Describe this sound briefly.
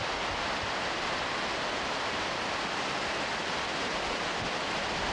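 Steady rushing of river rapids, an even hiss that neither rises nor falls.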